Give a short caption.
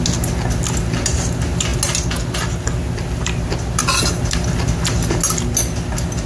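Metal spoon and chopsticks clinking and scraping in a stainless steel bowl of bibimbap as the rice is mixed and scooped: scattered sharp clicks at irregular intervals, over a steady low hum.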